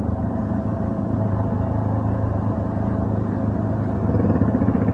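Motorcycle engine running steadily while riding, getting a little louder about three-quarters of the way through. Just before the end comes a single short, sharp high sound.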